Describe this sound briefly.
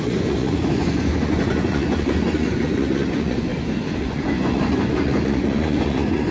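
Freight cars rolling past close by.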